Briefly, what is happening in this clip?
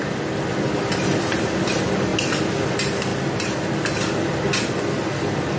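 Sliced bell peppers and mushrooms sizzling steadily in a steel wok over a gas flame.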